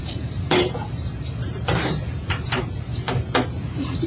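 Graphite pencil sketching on paper: a series of short, irregular scratching strokes, the strongest a little under a second in, over a steady low hum.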